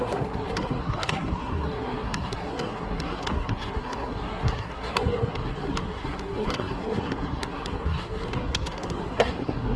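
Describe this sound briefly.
Mountain bike ridden along a dirt woodland trail: wind buffeting the microphone over a low rumble of tyres on the dirt, with frequent small clicks and rattles from the bike over bumps.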